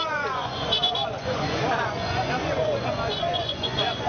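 A street crowd shouting and calling out over one another, voices loud and rising and falling in pitch, among parked and idling motorcycles. Short high-pitched tones sound about a second in and again near the end.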